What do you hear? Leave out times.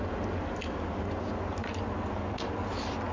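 Close-miked eating sounds: a person chewing and smacking food by hand, with scattered sharp wet clicks from the mouth and lips. A steady low hum runs underneath.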